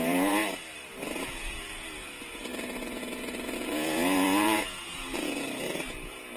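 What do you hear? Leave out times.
Dirt bike engine revving, its pitch repeatedly climbing under throttle and dropping back through the ride.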